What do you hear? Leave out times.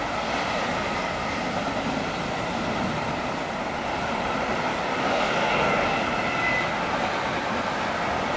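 Freight train of tank wagons rolling past: a steady rumble of wheels on rail, with thin high squealing tones coming and going.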